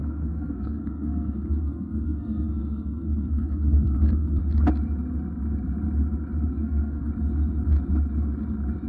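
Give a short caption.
Loud, steady wind buffeting and tyre rumble on the microphone of a camera mounted on a moving bicycle.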